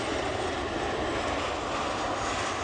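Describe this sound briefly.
Airliner engines running, a loud steady rumble with a thin high whine on top.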